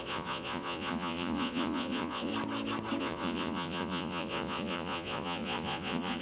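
Bailey No. 5 plane iron in a roller honing guide being pushed back and forth on an extra-coarse diamond sharpening stone: a fast, even rhythm of several gritty scraping strokes a second as the 30-degree bevel is honed.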